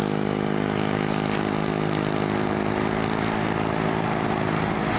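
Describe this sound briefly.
Mini motorcycle engines racing on track, running hard throughout with their pitch rising and falling as the riders rev up and back off through the corners.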